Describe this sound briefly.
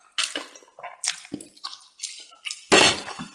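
A partly filled plastic bottle landing hard on a table in a bottle-flip attempt.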